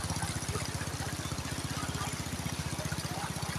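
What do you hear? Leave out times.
Shallow creek water flowing and trickling steadily over and between rocks.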